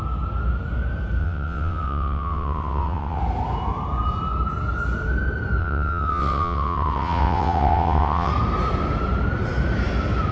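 An emergency vehicle's siren in its wail, slowly rising and falling about every four seconds, three times over, above a steady low rumble.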